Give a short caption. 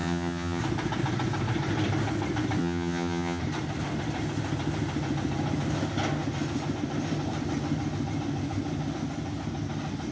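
Dongfeng 32 hp diesel engine of a steel-wheeled oil palm bunch carrier running steadily as the vehicle drives off, with a few clanks.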